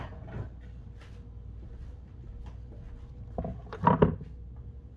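Kitchen handling noise: a light knock, then a louder cluster of knocks and clinks about three and a half seconds in as cookware is set down on a wooden cutting board, over a faint steady hum.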